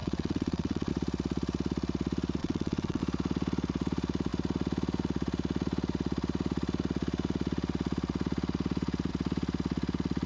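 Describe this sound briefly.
Motorcycle engine running steadily at constant revs.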